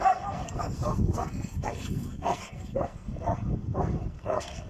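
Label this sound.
dog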